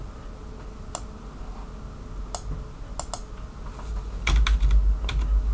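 A few scattered, sharp clicks of a computer keyboard and mouse as code is edited, with a low rumble in the last second and a half.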